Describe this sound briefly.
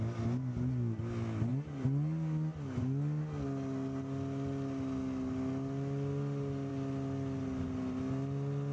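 Snowmobile engine under way.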